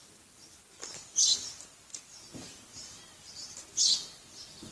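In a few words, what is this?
chirp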